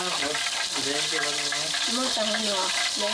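Food frying in a hot pan, a steady sizzle that runs on without a break. Voices talk over it in the background.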